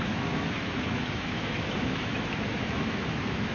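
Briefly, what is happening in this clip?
Heavy rain pouring steadily onto flooded paving, puddles and trees, an even rushing hiss with no break.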